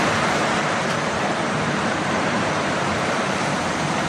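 Storm wind and driving rain: a steady, loud rushing hiss that cuts off suddenly near the end.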